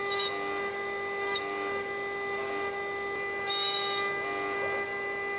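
Shapeoko 5 CNC router's 80 mm VFD spindle running at 24,000 rpm while a 60-degree V-bit carves bamboo plywood: a steady high hum with a string of overtones. Short higher chirps come and go as the machine moves along the toolpath.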